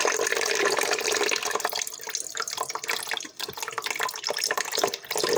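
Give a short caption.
Water pouring from a glass carafe into the reservoir of a drip coffee maker.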